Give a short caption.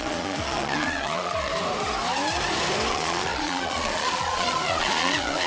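Drift cars sliding: engines revving up and down again and again over the screech of spinning, sliding tyres.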